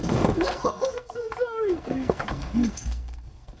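Crackling and rustling of a plastic bag and cardboard box being handled and pulled at. A drawn-out vocal sound follows from about one to two seconds in.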